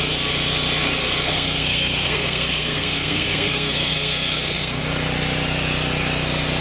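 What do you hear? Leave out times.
DeWalt 7-amp angle grinder with a fresh blade cutting through the steel shell of a sealed AC compressor, a steady grinding whine.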